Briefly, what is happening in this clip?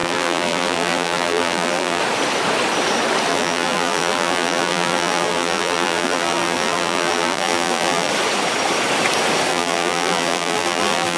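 Stream water rushing steadily over rocks, a constant even wash of noise.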